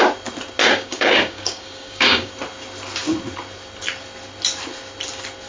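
Eating sounds from a man eating curry and flatbread with his hands: short, sharp chewing and lip smacks, four louder ones in the first two and a half seconds, then a few fainter ones.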